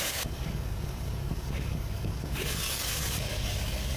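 Vegetables sizzling in olive oil in a stainless steel pot, cutting off suddenly about half a second in. After that it is quiet apart from a brief soft hiss about two and a half seconds in.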